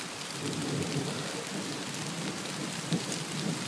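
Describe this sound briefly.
Steady rain falling, with many small drop ticks.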